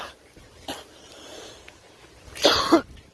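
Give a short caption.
A man coughing repeatedly, in several fits of two or three hard coughs each.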